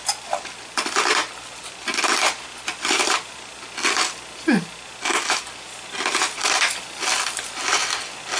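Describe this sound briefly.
Crunching as a thin, crisp cinnamon biscuit with a fortune-cookie texture is bitten and chewed.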